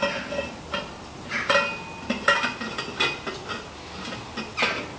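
3-inch 304 stainless steel exhaust pipe sections knocking and clinking together as they are fitted up by hand: a string of light metallic knocks, several with a short ring.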